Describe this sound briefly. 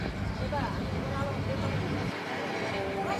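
Street noise: people's voices over a low rumble of traffic.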